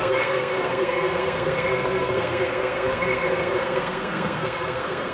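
Prewar American Flyer O gauge tinplate electric train running on the track: a steady motor whine over the rumble of wheels on rail, slowly growing quieter.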